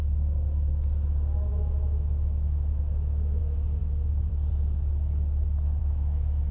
Air conditionning system in a museum room, drone in art..!
City of Brussels, Belgium, 20 November